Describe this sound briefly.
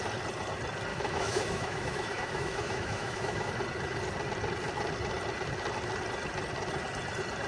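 A boat motor running steadily.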